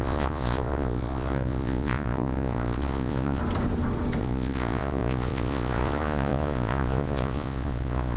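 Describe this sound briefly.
Working deck noise aboard a commercial fishing boat: a steady low drone of the boat's engine and machinery under wind and sea noise, with frequent short knocks and slaps as cod are handled on a stainless steel sorting table.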